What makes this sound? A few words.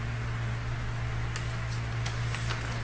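computer mouse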